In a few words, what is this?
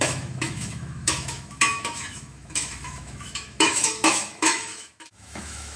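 cooking utensils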